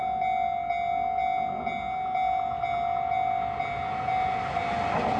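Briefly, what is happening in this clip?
A Japanese level-crossing warning bell rings steadily while a ten-car Sotetsu 9000 series electric train runs past over the crossing.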